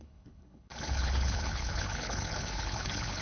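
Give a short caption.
Pumpkin tamarind curry simmering in a metal pot on the stove.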